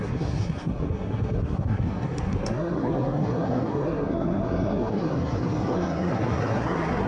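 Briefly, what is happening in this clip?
Wind buffeting the microphone, a steady rushing noise.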